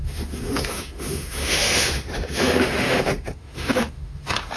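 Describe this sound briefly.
Gloved hands handling leather sneakers: soft rubbing, tapping and crinkling on the leather upper and padded tongue, with two soft thumps as the shoes are moved and set down.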